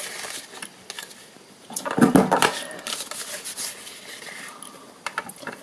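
Green cardstock handled and fitted into a tabletop corner-rounder punch (Corner Trio punch), the paper rustling and scraping, with one sharp click a little before halfway and a few lighter clicks near the end.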